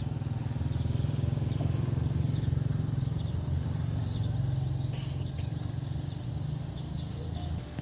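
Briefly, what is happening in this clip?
Outdoor ambience.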